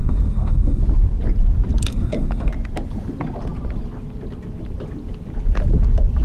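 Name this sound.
wind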